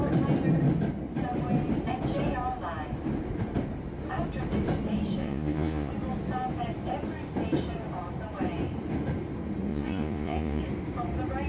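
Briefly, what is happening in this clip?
Hankyu 7000 series electric train running, heard from inside the car.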